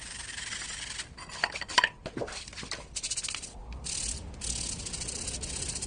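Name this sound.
brush scrubbing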